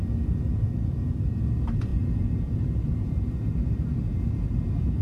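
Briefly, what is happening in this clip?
Boeing 737 airliner cabin noise heard from a seat near the front: a steady, loud low rumble of engines and airflow.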